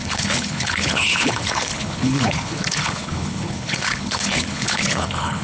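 Light water trickling and small splashes at the water's surface, with scattered short clicks over a low steady rumble.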